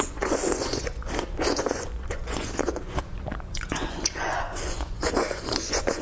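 Close-miked biting and chewing of a slice of star fruit: crisp crunches in repeated short bursts, over a low steady hum.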